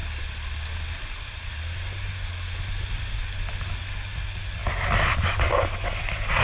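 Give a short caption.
Polaris Ranger 6x6 side-by-side's engine running steadily at low speed while it drives through a rocky creek and along a brushy trail. Bursts of splashing water and scraping brush come and go several times over the engine hum.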